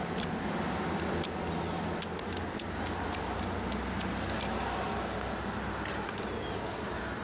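Scattered light metallic clicks and ticks of a long flathead screwdriver turning a small brass jet out of a Yamaha 25 hp four-stroke outboard's carburetor, over a steady low rumble of background noise that swells in the middle.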